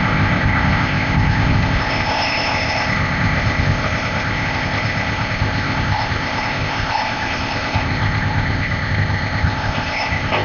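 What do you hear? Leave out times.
Compact tractor engine idling steadily while its front-end loader is raised and lowered.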